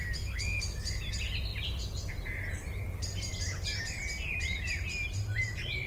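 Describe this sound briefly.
Wild birds singing and calling, several overlapping at once, over a low steady background rumble.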